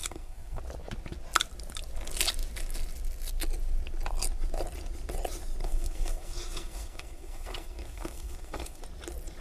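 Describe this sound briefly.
Close-miked eating of a piece of Pizza Hut pepperoni pizza: irregular crisp crunches and wet chewing.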